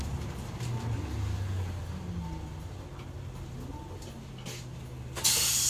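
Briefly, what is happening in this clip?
Isuzu Erga Mio medium-size bus's four-cylinder diesel engine running as the bus drives, heard from inside the cabin.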